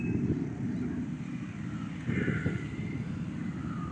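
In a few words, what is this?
road traffic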